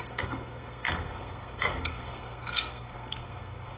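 Utensils and dishware knocking against a wok while vegetables go in and are stirred: a handful of sharp clicks and taps spaced up to a second apart, thinning out near the end.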